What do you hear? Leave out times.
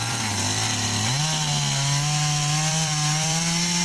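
A chainsaw runs at a steady high speed.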